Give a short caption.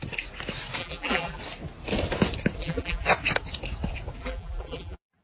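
Cat crunching dry kibble.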